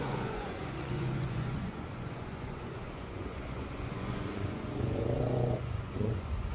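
Motorcycle engine running under way, holding a steady note, then revving up twice in quick succession in the second half, with a short break between the rises.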